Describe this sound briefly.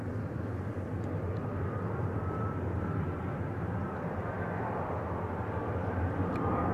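Boeing 757 airliner's twin jet engines on final approach at low thrust, a steady rumble with a faint whine, growing steadily louder as the plane nears.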